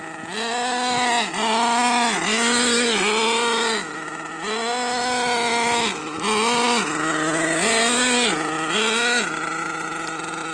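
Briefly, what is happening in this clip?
Small nitro engine of an Ofna radio-controlled truck being driven in repeated throttle bursts, its pitch rising and falling each time.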